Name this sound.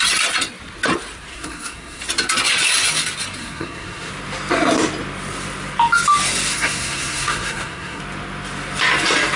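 sheet metal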